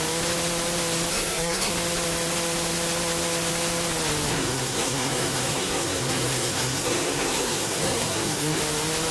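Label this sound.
drone motors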